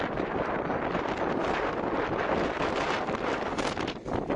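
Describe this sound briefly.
Strong wind blowing against a phone microphone, loud and continuous, rising and falling in gusts.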